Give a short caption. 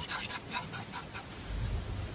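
Felt-tip marker scrubbed quickly back and forth across paper, filling in a patch of colour. A few short strokes come first.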